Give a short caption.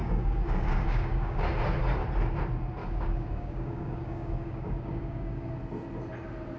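Docklands Light Railway train heard from inside the carriage: rumble and rail noise, with the traction motor whine falling slowly and steadily in pitch as the train slows into a station.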